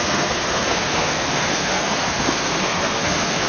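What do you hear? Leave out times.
Shallow rocky stream running over boulders and small cascades: a steady, unchanging rush and splash of water.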